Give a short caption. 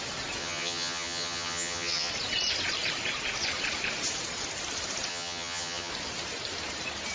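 Chicken burger patties sizzling faintly in oil in a nonstick frying pan, with small crackles and spits scattered through the hiss.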